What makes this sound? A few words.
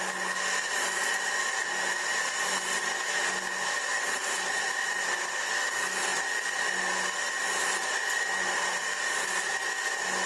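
metal shaper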